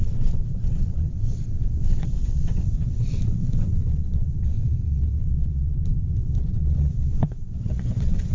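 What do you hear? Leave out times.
Car driving on a rough dirt road, heard from inside the cabin: a steady low rumble of tyres and engine, with scattered knocks and clicks from the uneven surface.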